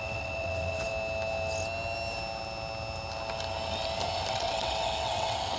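Electric drive motors and gearing of a 1/14-scale Stahl RC bulldozer whining steadily as it pushes dirt forward, the whine a little louder from about four seconds in.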